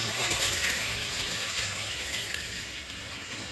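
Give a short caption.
American Flyer S-gauge model train, a chromed diesel pulling passenger cars, running around its loop of track with a steady wheel clatter and motor hum.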